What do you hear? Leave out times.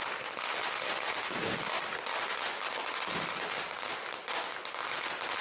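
Firecrackers of a Kerala temple fireworks display (vedikettu) going off in a dense, unbroken crackle at ground level.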